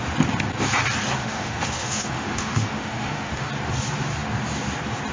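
Clear plastic sleeve crinkling and printed paper sheets rustling as they are pulled out and handled, in irregular short bursts over a steady low hum.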